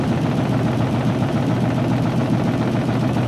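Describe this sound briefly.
Roto-Fingers pea-bean sheller running.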